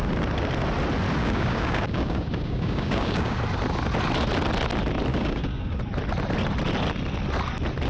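Loud, steady wind roar buffeting the microphone of a camera on a touring motorcycle riding at road speed, with the bike's running noise underneath.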